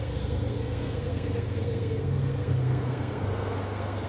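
Asian elephants' low rumble, continuous, its pitch shifting in steps a few times.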